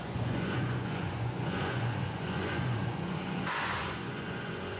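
A motorbike engine running and revving up and down, with a short hiss about three and a half seconds in.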